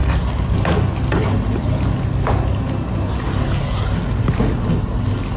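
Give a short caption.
A wooden spatula stirring bitter gourd and mince in a frying pan: soft scraping and a few sharp knocks of the spatula against the pan, over a low steady background.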